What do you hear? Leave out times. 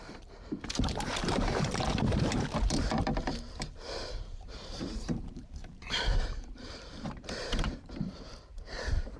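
Irregular thumps and knocks on a fishing boat as a landing net and a large musky are handled at the gunwale.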